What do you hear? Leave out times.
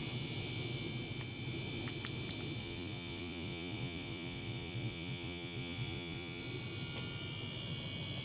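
A small liquid-circulation pump runs with a steady low rumble as water and bubbles churn through the tank.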